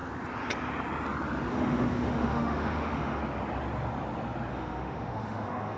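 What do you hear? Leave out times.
Road traffic.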